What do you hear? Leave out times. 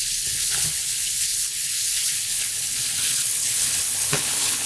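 Meat sizzling steadily on a saç, a round iron griddle.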